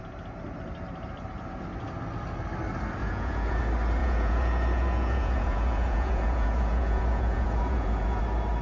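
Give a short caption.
A Watco Australia WRA-class diesel locomotive approaching and passing close by, its low engine rumble building to its loudest as it goes past, with a whine that rises in pitch over it. After it goes by, the grain hopper wagons roll past more quietly with faint wheel clicks.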